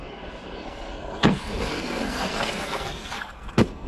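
Electric RC monster truck (Tekno MT410) with its motor whining up and down in pitch as it revs, and two sharp knocks, one about one and a half seconds in and one near the end.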